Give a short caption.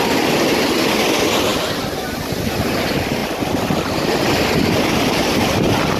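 Sea surf washing up on the beach, the noise swelling and easing as the waves come in, with wind buffeting the microphone.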